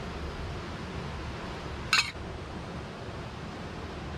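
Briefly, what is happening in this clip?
A metal teaspoon clinking against the inside of a stainless steel mug as coffee is stirred: a few single clinks.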